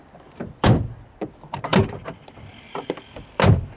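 RAM 1500's multifunction tailgate, its side-hinged door swung open and shut by hand: clunks about one and two seconds in, then a loud slam near the end as the door is closed.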